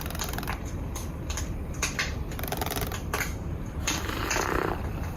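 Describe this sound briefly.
Handheld battery milk frother whisking warm milk in a plastic cup: faint, irregular clicking and tapping, as of the whisk knocking against the cup.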